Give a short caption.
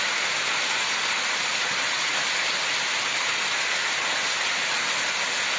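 Hail and heavy rain pelting down in a dense, steady hiss that does not let up.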